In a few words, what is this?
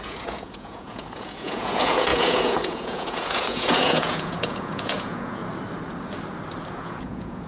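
baking pan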